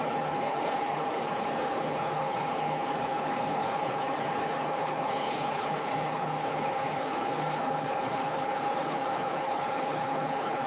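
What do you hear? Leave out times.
Scharmann Heavycut 4.2 ram-type floor boring and milling machine running, a steady mechanical hum with a constant whine, while its headstock travels slowly down the column.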